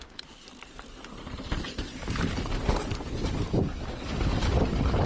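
Mountain bike riding down a dirt singletrack, with wind buffeting the microphone, the tyres rumbling over the trail and the bike rattling. Light clicks at first, then much louder from about one and a half seconds in as the bike picks up speed.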